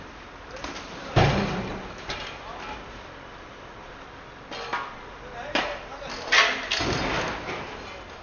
Rivierenbuurt-Zuid, The Hague, The Netherlands - under-the-bridge
Press cars, truck to carry away and leaves ...
20 November, ~11:00